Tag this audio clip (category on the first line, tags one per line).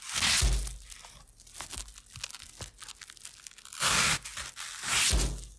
Sound effects > Objects / House appliances
apple
blade
board
cake
chef
cook
cooking
cut
cutting
dough
food
fruit
juice
juicy
kitchen
knife
meal
miam
pastry
peel
restaurant
slice
slicing
taste
tasty
vegetable
vegetables
yum
yummy